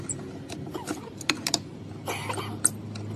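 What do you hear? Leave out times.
L-shaped wheel brace turning the wheel nuts on a tractor wheel.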